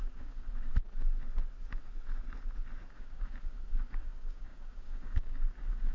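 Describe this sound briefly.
Mountain bike ridden over a grassy dirt singletrack: a steady low wind rumble on the microphone, with many scattered clicks and rattles from the bike over bumps in the trail.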